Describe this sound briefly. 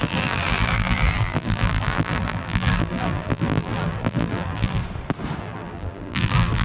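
Fireworks display: a rapid barrage of mortar launches and aerial shell bursts, with short lulls.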